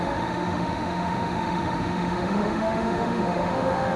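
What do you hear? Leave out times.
A steady mechanical drone from an engine or motor.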